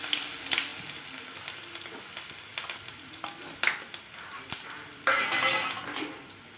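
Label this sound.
frying onions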